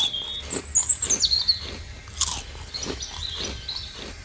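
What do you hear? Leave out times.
A small pet crunching and chewing dry food.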